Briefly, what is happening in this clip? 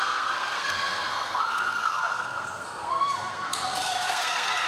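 Basketball game sounds on a hardwood gym floor: sneakers squeaking and a ball bouncing as players run the court, with some voices calling out.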